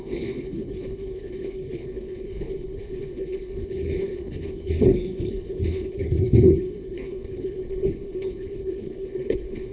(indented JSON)
{
  "title": "from/behind window, Mladinska, Maribor, Slovenia - teapot, citric acid, water, jesvah with coffee on electric panel",
  "date": "2015-05-10 10:07:00",
  "latitude": "46.56",
  "longitude": "15.65",
  "altitude": "285",
  "timezone": "Europe/Ljubljana"
}